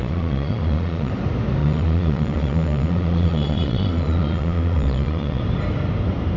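Steady low outdoor background rumble, with a few faint high chirps around the middle and near the end.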